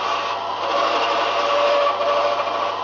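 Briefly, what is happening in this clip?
A lathe running while a handle blank is turned.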